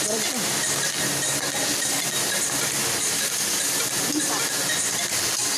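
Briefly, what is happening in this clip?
Chopped tomatoes, garlic and onion sizzling in hot oil in a metal pan, with a slotted metal spatula stirring and scraping across the pan now and then.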